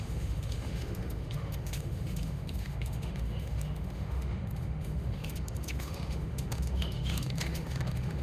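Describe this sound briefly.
A dog chewing and eating pieces of broccoli and carrot from a plastic bowl: scattered small wet clicks and crunches of teeth and mouth, over a steady low rumble.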